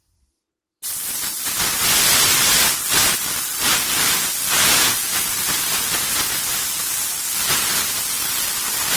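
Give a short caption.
Steam cleaner gun blasting a jet of steam.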